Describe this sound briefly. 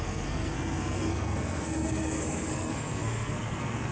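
Diesel engine of a large intercity coach pulling away from the stop, with road traffic.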